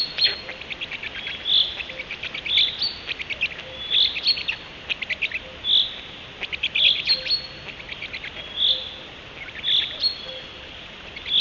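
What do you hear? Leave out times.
Woodland songbirds singing.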